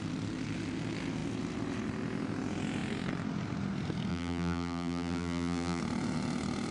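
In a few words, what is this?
go-kart engine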